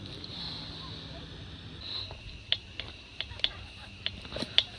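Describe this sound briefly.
An angler moving over bank rocks and handling rod and reel.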